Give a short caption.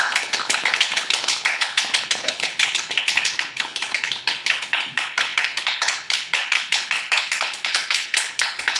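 Performers' body percussion.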